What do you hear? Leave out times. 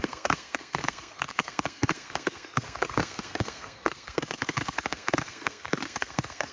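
Consumer aerial fireworks firing a rapid, unbroken barrage: shots and crackling bursts overlapping one another.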